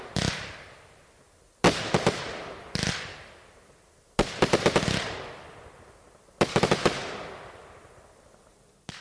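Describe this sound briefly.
Zena Golden Box firework battery firing.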